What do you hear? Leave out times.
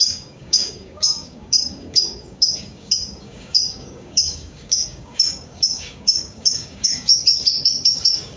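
Caged lovebird calling.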